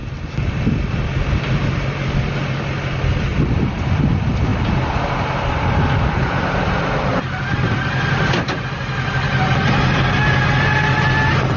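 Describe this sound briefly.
A vehicle engine running steadily.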